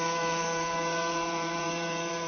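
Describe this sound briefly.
Radio-controlled Dumas model airboat running at steady high speed, its small engine and air propeller making one steady high drone with many overtones.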